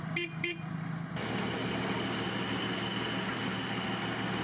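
Off-road SUV engine running steadily while the vehicle sits stuck in deep mud, with two short vocal sounds under a second in. About one and a half seconds in, a louder steady rushing noise joins the engine sound.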